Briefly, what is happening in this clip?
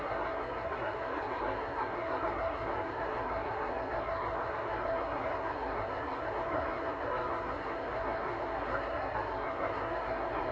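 Scania truck's diesel engine running steadily to power its loader crane.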